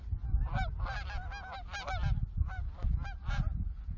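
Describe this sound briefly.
A large flock of geese calling overhead, many short honks overlapping without a break, with wind rumbling on the microphone.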